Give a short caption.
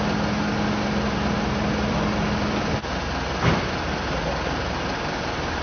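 Minibus engine idling close by.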